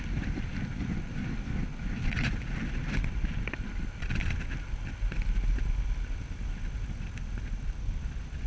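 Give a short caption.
Bicycle rolling steadily along a tarmac path: tyre noise and wind on the microphone.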